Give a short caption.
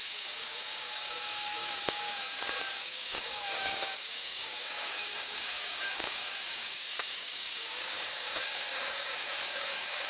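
DWT angle grinder cutting through rusty square steel tubing: a steady grinding hiss with a faint whine that wavers as the disc works through the metal.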